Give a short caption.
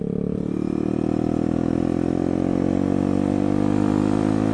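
A Sinnis Blade trail motorcycle's engine running under way, heard from the rider's helmet. Its pitch rises under throttle and falls back several times as the rider shifts gear and eases off on the lane.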